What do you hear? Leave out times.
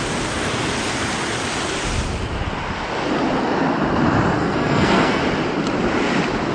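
Sea surf washing and breaking on a rocky shore, swelling louder a few times as waves come in, with wind buffeting the microphone.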